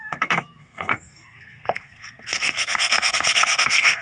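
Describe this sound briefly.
Abrasive paper rubbed by hand over split-bamboo pieces to smooth them: long spells of steady scratchy sanding, broken by short pauses with light clicks and knocks as the pieces are handled.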